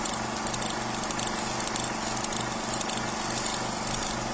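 A steady mechanical whir with hiss and a low hum that pulses evenly a few times a second.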